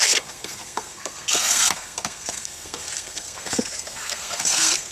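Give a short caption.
Steel trowel scraping and smoothing cement mortar against handmade clay barrel roof tiles, in a run of short scraping strokes with a few sharp clicks of the blade on the tile.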